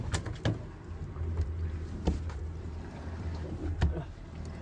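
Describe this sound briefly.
Twin Mercury Verado V8 outboards idling with a steady low hum, with scattered sharp knocks and thumps on the boat's fibreglass deck.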